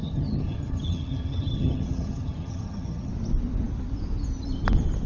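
Wind buffeting the microphone outdoors, a strong low rumble rising and falling, with small birds chirping faintly in the background. A single sharp click sounds near the end.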